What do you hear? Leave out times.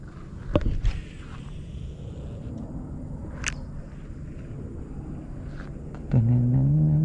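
Footsteps through grass on a canal bank and handling of a baitcasting rod and reel.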